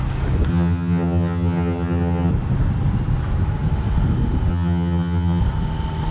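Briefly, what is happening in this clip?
Steady rush of wind buffeting a moving microphone, with a low steady hum and faint whines that drift slowly in pitch beneath it.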